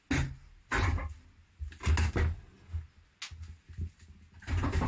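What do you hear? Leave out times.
Wooden parts and bar clamps being picked up and set down on a wooden workbench: a string of irregular knocks and clunks.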